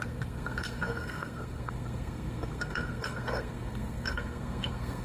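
Steel T-bolts clinking and scraping as they are slid around the T-slot of a Bridgeport step-pulley milling head, in scattered light metallic clicks, the sharpest about two and a half seconds in. A steady low hum lies underneath.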